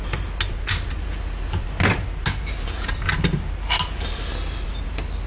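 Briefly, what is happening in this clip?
Irregular light clicks and knocks of small tools and engine parts being handled on a workbench while a small engine is taken apart.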